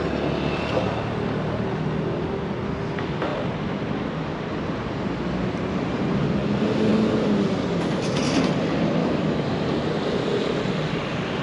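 Busy road traffic at a street junction: engines of cars, a motor scooter and a lorry running and passing. Around the middle, one vehicle's engine note rises and then falls as it goes by.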